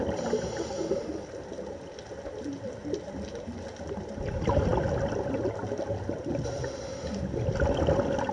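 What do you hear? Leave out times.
A scuba diver breathing through a regulator underwater.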